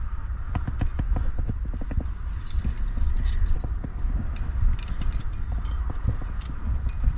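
Metal climbing gear clicking and clinking: carabiners snapping as the rope is clipped, and cams and carabiners rattling on a harness gear rack as one is pulled off, in many quick irregular clicks. A steady low rumble sits on the microphone underneath.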